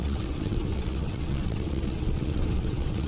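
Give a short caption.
Steady cabin road noise from a Ford Mustang Mach-E, an electric car with no engine sound, cruising at about 70 mph on a wet highway: a low, even rumble of tyres running over water-covered pavement.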